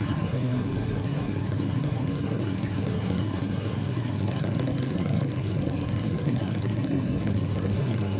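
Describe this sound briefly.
Harley-Davidson Softail Standard's V-twin engine running steadily while the motorcycle is ridden, heard from the saddle.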